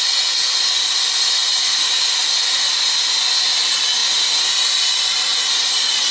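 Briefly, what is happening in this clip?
Hose-fed gas hand torch burning steadily, a loud, even hiss with a high-pitched edge, its flame held on magnesium scrap to set it alight.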